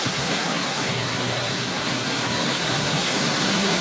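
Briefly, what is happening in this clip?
Nissan Xterra SUV ploughing through deep standing water, its tyres pushing a bow wave.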